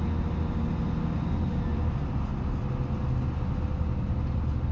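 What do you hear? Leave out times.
Engine and running noise of a KK-MJ26HF small route bus, heard from inside the cabin.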